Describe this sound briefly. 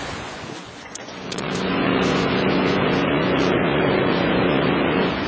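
Steady rushing noise of wind and rain.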